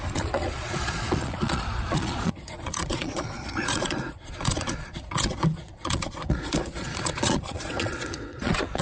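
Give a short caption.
A small wrench working the 12-volt battery's terminal bolt as the cable is reconnected: a string of irregular metal clicks and clinks.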